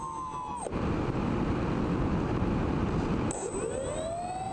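Electric motors of a Twinstar II model airplane whining steadily, then cutting out about a second in, leaving the rush of wind over the airframe and microphone. Near the end the motors throttle back up in a rising whine that then holds steady.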